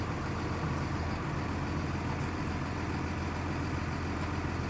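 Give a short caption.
Large diesel engine of harvest farm machinery running steadily, a constant low drone.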